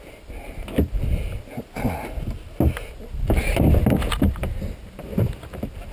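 Irregular thumps and scuffs from a plastic kayak shifting on snow and its paddle being set down against the hull, with a cluster of knocks about three and a half seconds in.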